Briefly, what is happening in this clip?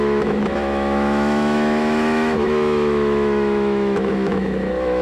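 Yamaha R1 inline-four through an Akrapovic exhaust, riding under load. The engine note climbs in pitch and drops back several times.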